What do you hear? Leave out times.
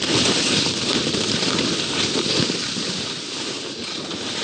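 Line Sakana skis scraping and chattering over ungroomed, tracked-out snow through a series of turns.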